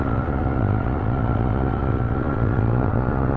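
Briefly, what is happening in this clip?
ATV engine running steadily at low speed.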